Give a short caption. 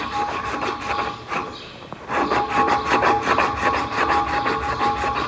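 Strip of aluminium oxide abrasive cloth pulled back and forth across a wooden sword handle, sanding it.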